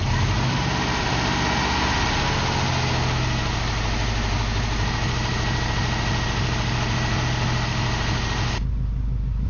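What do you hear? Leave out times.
Subaru WRX's turbocharged flat-four running with upper engine cleaner being drawn through the intake.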